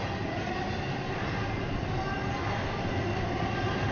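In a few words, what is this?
freight train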